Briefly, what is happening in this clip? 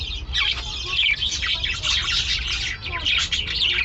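A white budgerigar held down in a hand net, screeching harshly and almost without pause: distress calls as it struggles to get free.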